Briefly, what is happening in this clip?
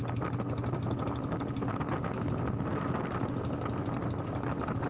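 Royal Enfield Bullet's single-cylinder engine idling at low rpm with its steady, even 'dug dug' beat.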